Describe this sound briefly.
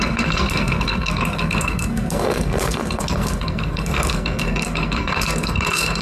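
Glass marbles rolling and clattering through a marble run: a dense rattle of clicks and clinks in long stretches, with brief lulls between.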